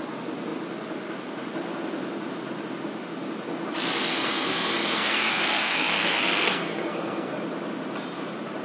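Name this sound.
press tool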